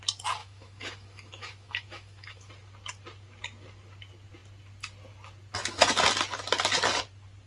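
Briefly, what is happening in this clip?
A person chewing a mouthful of Doritos tortilla chips: crisp crunches in irregular clusters.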